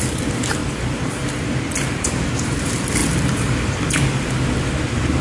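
A person chewing a mouthful of rice and food, with scattered small wet mouth clicks and smacks, over a steady low hum.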